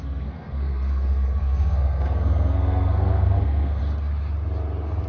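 A car's engine and exhaust drone on the road, a deep "Wookiee noises" growl that grows louder about half a second in and holds, its pitch rising and falling as the car goes by.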